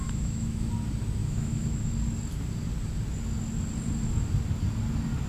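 Outdoor ambience: a steady low rumble with a thin, high insect trill that runs in stretches of a second or two and breaks off briefly between them.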